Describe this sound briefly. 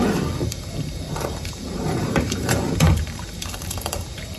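Steel ladle clinking and scraping against a steel pot while thick rasam is stirred.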